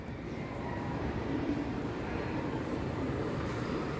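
Steady low rumble of shopping-mall background noise.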